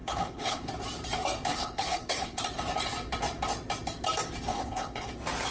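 A spoon scraping and knocking inside a tin can, emptying the last of the canned soup onto the casserole. It makes a quick, irregular run of clicks and scrapes.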